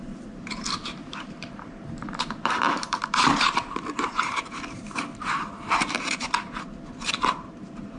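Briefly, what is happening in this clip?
Kitchen handling noise.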